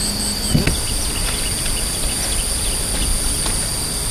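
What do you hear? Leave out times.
Outdoor field ambience: a steady low rumble and a thin, steady high whine.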